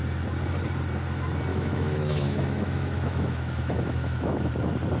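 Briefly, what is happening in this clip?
Diesel engine of a loaded Mitsubishi Canter light truck working hard uphill: a steady low drone, with two brief sharp clicks along the way.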